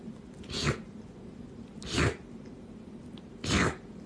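A pet sneezing three times, the sneezes about a second and a half apart.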